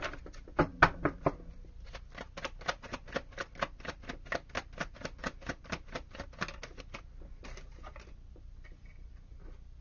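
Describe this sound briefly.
A tarot deck being shuffled by hand.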